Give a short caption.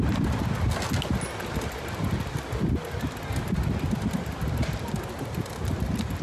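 Wind rumbling on the microphone of a moving camera, rising and falling in gusts, with faint voices in the background.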